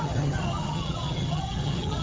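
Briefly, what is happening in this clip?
Many motorcycle engines running together in a slow procession, with horns beeping in short blasts several times. People's voices call out over the engines.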